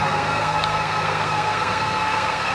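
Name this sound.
motorcycle engine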